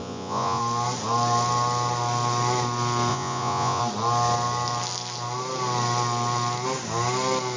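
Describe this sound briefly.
Ogawa 26cc two-stroke brush cutter with a nylon-line trimmer head, revved up and down while cutting thick, long grass.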